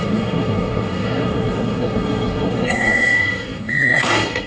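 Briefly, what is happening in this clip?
LG over-the-range microwave oven in use. The door clunks loudly a couple of times.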